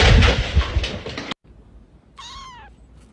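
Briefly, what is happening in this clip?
A sharp click.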